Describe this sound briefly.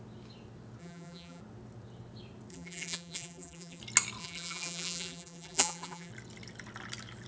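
Hibiscus water poured from a pitcher over ice cubes in a glass: a splashing pour with sharp clicks and cracks from the ice, over a low steady hum.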